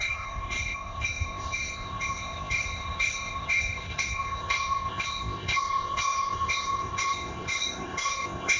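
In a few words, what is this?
locomotive bell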